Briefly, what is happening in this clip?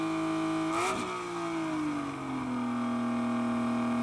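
Porsche GT4's flat-six engine running stationary and blipped by the throttle.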